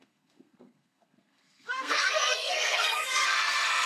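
A class of young children shouting and cheering together, all at once. It starts suddenly about two seconds in after a little quiet shuffling and stays loud to the end.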